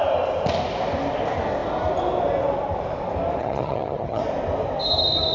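Volleyball play: a loud shout at the start, a sharp ball hit about half a second in, and players and spectators shouting and chattering. A referee's whistle is blown for about a second near the end, stopping the rally.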